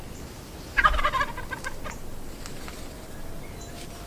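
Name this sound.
turkey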